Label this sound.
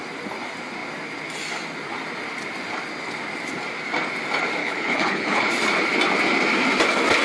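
streetcar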